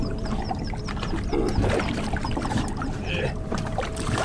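Water sloshing and splashing beside a small fishing boat as a big hooked redfish is played out at the surface, with a louder rush of splashing about three and a half seconds in.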